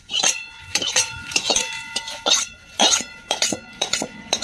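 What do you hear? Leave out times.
Metal spatula scraping around inside a metal wok (kadai) with a little water in it, first a hissing scrape.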